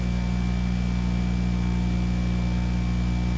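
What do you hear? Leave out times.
Steady electrical mains hum over hiss, the noise of the film-to-video transfer with no recorded field sound.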